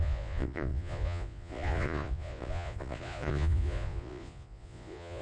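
Roofing underlayment being unrolled and pulled across OSB roof sheathing: crinkling, scraping sheet noise in a few sharp surges. Alongside it come some wavering tones that rise and fall.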